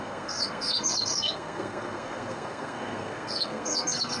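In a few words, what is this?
canary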